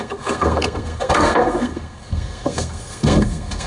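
Metal clinking and rattling of a socket and extension being handled as a differential mounting bolt is fed through the trunk access hole. The clicks come irregularly, with louder clusters about a second in and again near three seconds.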